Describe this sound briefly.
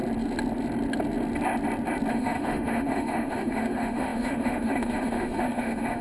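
A steady rolling rumble from a slow ride along a brick-paved path, with scattered clicks and rattles.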